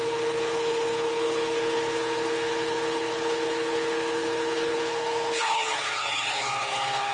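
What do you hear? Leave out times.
Delta 22-590 13-inch benchtop thickness planer running with a steady high whine.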